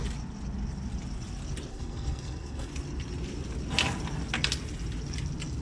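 Water with trapped air trickling and gurgling through the hydronic snowmelt loops and brass manifold while the circulation runs, over a steady low hum, with a few sharp clicks, the strongest about three and a half seconds in. The air is still in the lines because the loops have not yet been fully bled.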